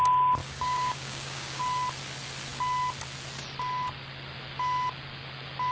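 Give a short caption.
Shortwave receiver tuned to the CHU Canada time signal on 3330 kHz. A steady whistle is heard first.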